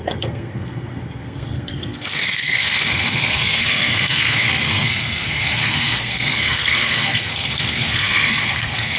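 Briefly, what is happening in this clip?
Electric hand drill boring into a duralumin knife handle, the bit grinding and squealing in the metal to widen the hole for the machete's tang.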